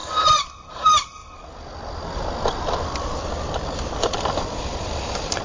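Wind rumbling on the microphone with tyre and road noise while riding a bicycle, building up over the last few seconds. It comes after two short honk-like sounds about half a second and half a second in.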